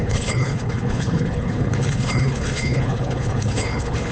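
Coins clinking several times as they are handled on a counter, each clink short with a brief metallic ring, over a steady low hum of room noise.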